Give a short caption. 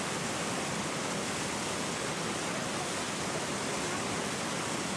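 Loud, steady rush of river rapids: whitewater churning and breaking in big waves close by.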